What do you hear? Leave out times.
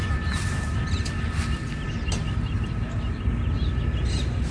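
Outdoor ambience.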